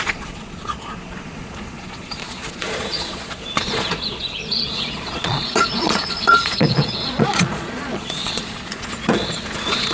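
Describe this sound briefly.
Small birds chirping, with two quick trills, over quiet open-air background, broken by several sharp clicks or knocks.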